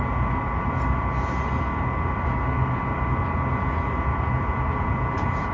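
Chinese diesel-fired combination furnace and water heater running with its blower fan on high: a steady hum with a faint, even high whine.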